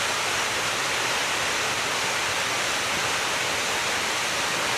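Steady rushing of water from a small waterfall and its rocky stream, an even hiss that starts abruptly just after the beginning and holds at one level.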